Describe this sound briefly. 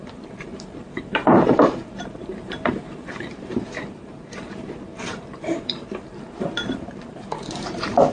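Soft clicks and taps of plastic training chopsticks against a plate, with quiet chewing. A few louder knocks stand out.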